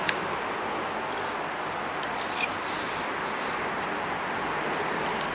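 Steady background noise with a few faint, short clicks.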